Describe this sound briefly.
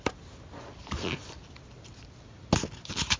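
Scattered soft clicks and rustles of a plastic Nerf Mega Cyclone Shock blaster being handled as foam Mega darts are pushed into its cylinder, with a cluster of clicks late on.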